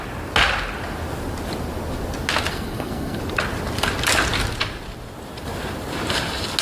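Wood being chopped with an axe: two sharp chops near the start, then lighter cracks and knocks of wood scattered through the rest, with a quick cluster of three near the end.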